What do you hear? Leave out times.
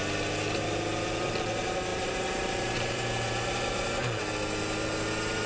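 Kawasaki Z900RS inline-four motorcycle engine idling steadily.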